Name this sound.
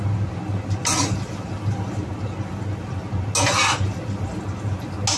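spatula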